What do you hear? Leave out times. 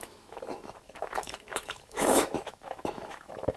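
Close-miked eating.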